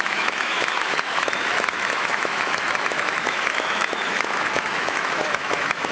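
A large football stadium crowd applauding steadily, with dense clapping from many hands close by.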